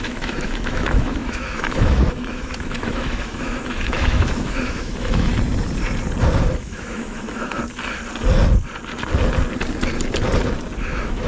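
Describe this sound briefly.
Mountain bike ridden along a dirt trail: a steady rush of tyre and wind noise, broken by frequent, irregular heavy thumps as the bike hits bumps.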